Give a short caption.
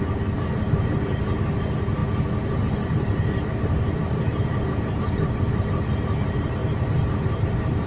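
Diesel engine of a large off-highway haul truck running at a steady idle, heard from inside the cab.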